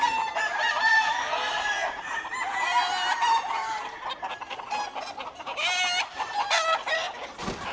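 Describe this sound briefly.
Many gamecocks crowing and clucking over one another.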